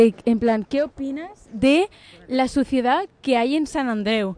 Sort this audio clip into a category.
Sound effects > Human sounds and actions